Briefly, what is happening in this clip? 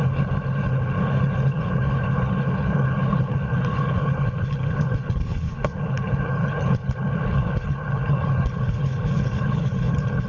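Steady rumble and hum of road vibration and wind picked up by a handlebar-mounted camera on a moving bicycle.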